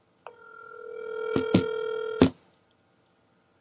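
Telephone ringback tone heard through a phone's speaker: one steady ring of about two seconds that grows louder, with a couple of handling clicks. The ring is cut off with a click as the call is answered.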